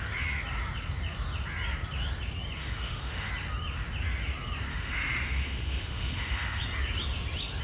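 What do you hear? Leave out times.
Birds calling and chirping along a forest creek, crows cawing among them, with many short calls scattered throughout. A steady low rumble runs underneath.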